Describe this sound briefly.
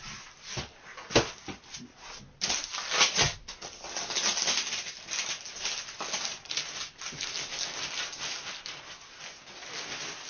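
Large paper prints being handled: sheets lifted off a stack, slid and set down on another pile, a rustling, sliding paper sound with a few light knocks.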